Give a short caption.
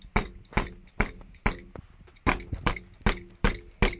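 Metal adjustable spanner striking a taut, inflated vinyl air mattress over and over.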